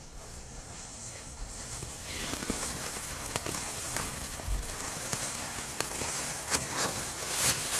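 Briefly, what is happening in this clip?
Ground fountain firework (a Keller 'Zauberbox') spraying sparks with a loud hiss that comes in several phases.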